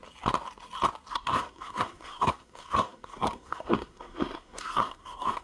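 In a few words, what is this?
ice chewing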